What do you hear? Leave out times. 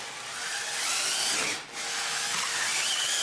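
Makita cordless drill driving a paddle mixer through wet concrete in a plastic bucket, its motor whine rising and falling in pitch as the speed changes. It eases off briefly a few times while the concrete is mixed to consistency.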